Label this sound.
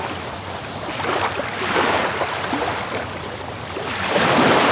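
ocean waves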